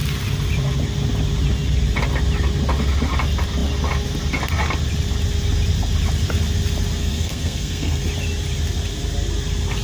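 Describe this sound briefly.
Chickens calling in the background.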